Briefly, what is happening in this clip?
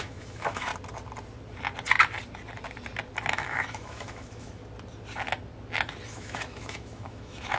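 Pages of a photobook being turned by hand.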